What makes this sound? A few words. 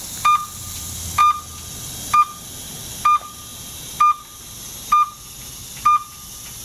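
scissor lift alarm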